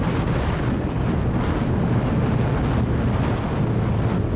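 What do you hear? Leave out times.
Snowmobile engine running steadily under way.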